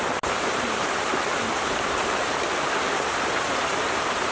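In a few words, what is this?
rain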